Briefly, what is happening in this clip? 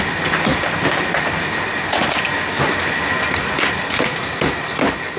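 Cardboard and gold-foil perfume boxes being handled by hand on a worktable: scattered light knocks and taps.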